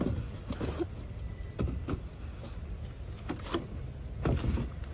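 Cardboard boxes and bagged rubbish being rummaged through and lifted out of a plastic wheeled trash bin: scattered rustles, scrapes and knocks, with the loudest thump about four seconds in.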